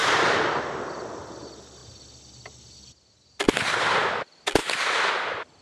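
.40 caliber flintlock muzzleloading rifle firing a single black-powder shot, a sharp report with a long echoing tail that dies away over about two seconds. Later come three loud rushing bursts of noise, each under a second long and cut off abruptly.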